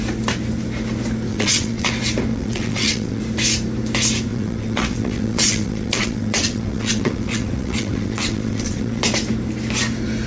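A spoon stirring a thick cream cheese filling in a metal mixing bowl, scraping and clicking against the bowl at an uneven pace, over a steady low hum.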